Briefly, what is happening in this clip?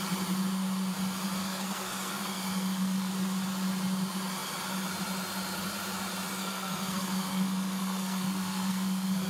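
Desktop CNC engraver running: its small DC spindle motor hums steadily at speed, with faint tones rising and falling as the stepper motors drive the head along its axes.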